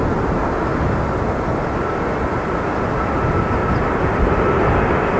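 Icelandair airliner's jet engines running: a steady low rumble with a faint high whine held on top.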